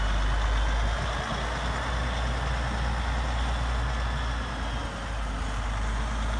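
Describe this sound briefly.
Radio-controlled model truck driving: a steady low truck-engine drone with a faint whine gliding up and down above it.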